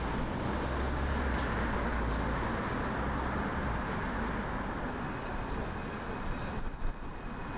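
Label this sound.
bus engine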